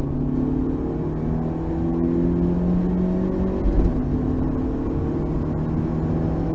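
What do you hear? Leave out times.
Rally car engine heard from inside the cabin.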